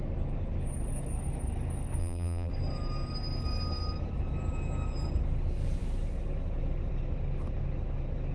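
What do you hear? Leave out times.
Volvo B9TL double-decker bus heard from on board, its diesel engine droning steadily in slow traffic.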